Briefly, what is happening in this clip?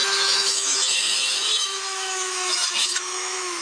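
Handheld rotary tool drilling through a resin moulding: a steady motor whine with the gritty sound of the bit cutting.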